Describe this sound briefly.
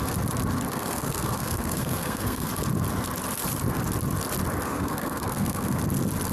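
Wind in a snowstorm buffeting the microphone.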